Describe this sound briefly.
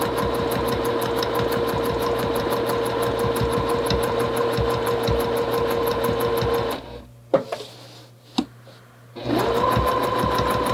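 Juki TL-2010Q straight-stitch sewing machine stitching at a steady speed through the quilt layers, its needle running in a rapid even rhythm, as a straight line is sewn along a quilting ruler held against the ruler foot.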